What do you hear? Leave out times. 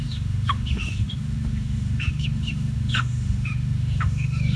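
A flock of young chickens, about two months old, calling in many short, high peeps and cheeps, overlapping and scattered, over a steady low hum.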